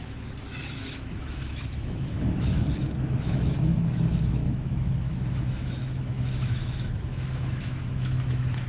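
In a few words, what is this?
engine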